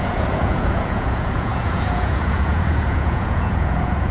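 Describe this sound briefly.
Steady street traffic noise: a continuous low rumble under an even hiss, with no single event standing out.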